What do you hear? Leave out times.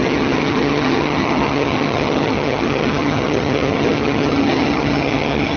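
12693 Pearl City Express, a passenger train, rolling into the station platform.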